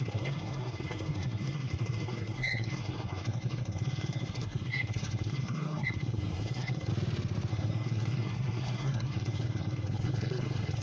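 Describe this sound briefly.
Motorcycle engine running steadily close by, a constant low drone, with street traffic around it.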